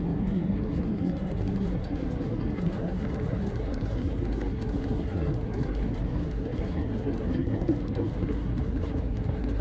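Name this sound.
airplane engine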